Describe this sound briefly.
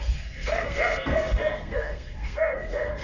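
A dog barking over and over, short barks in quick runs.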